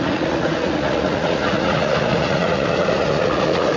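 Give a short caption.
GWR steam railmotor No. 93 running past.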